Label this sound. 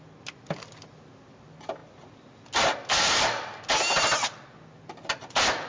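power tool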